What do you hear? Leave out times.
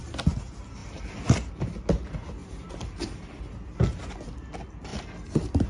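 Corrugated cardboard box being handled and its flaps opened.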